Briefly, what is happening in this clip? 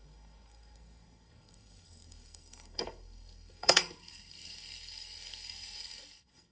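Plastic packaging crinkling and tearing, with a few sharp knocks.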